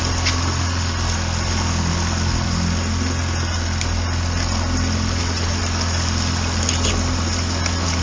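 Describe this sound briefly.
Boat motor running steadily at trolling speed.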